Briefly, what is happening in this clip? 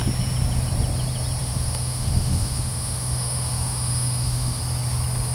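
Insects chirring in a steady high-pitched drone, over a steady low hum.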